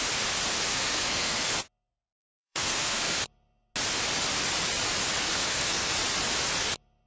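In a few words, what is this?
static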